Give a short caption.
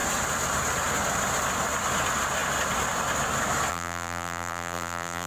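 Corn sheller machine running steadily while threshing whole unhusked corn ears: a continuous mechanical drone with a steady hiss over it.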